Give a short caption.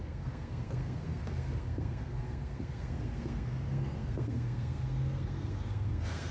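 A screwdriver driving the screws into a plastic hair dryer's housing, heard as a few faint ticks, over a steady low rumble.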